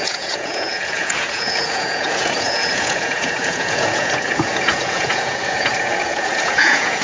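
Continuous dry, rasping rattle of the kind a porcupine makes shaking its hollow quills, with a single sharp knock about six and a half seconds in.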